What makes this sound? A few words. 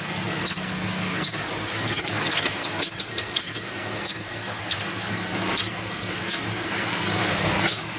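grassbird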